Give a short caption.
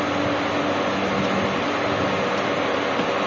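A steady mechanical drone with a low, even hum that does not change.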